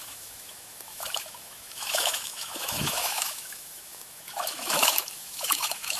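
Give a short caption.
Shallow muddy paddy water splashing and sloshing as a person wades through it and gropes in it by hand, in a run of short splashes at uneven intervals.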